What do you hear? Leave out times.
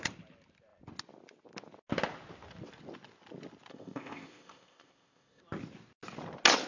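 5.56 mm M4 carbine fire on an open range.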